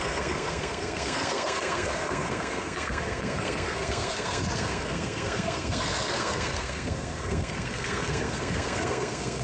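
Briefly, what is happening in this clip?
Ocean waves breaking on a beach.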